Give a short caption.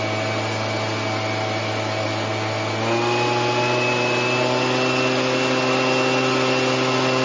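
Leaf blower running steadily while blowing loose plant debris off the rows.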